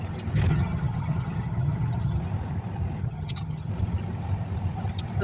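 Steady low road rumble heard from inside a moving road vehicle, with a single sharp thump a little over half a second in.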